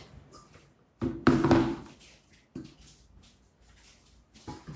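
A few knocks and thumps. The loudest, about one and a half seconds in, rings on briefly.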